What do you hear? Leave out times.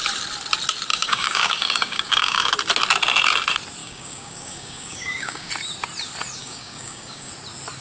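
A dense run of small, hard clinks and rattles, like many small hard pieces clattering together.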